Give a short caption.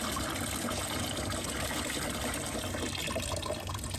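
Engine coolant pouring from a disconnected radiator hose connection into a drain container.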